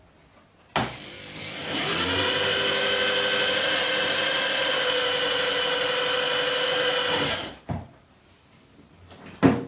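Cordless drill driving a drill-powered oil pump to prime the LS3 engine's oil system through its oil gallery: after a click it spins up over about a second into a steady whine, runs for about six seconds, then stops. A couple of short clicks follow.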